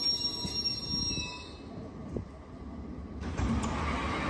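London Underground S7 Stock train moving along the platform, with several steady high-pitched squealing tones over a low rumble; the tones fade out just under two seconds in. About three and a half seconds in, a louder rushing noise starts suddenly.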